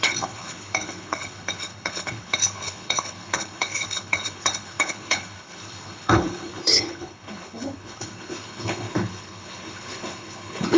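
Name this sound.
spoon and bowl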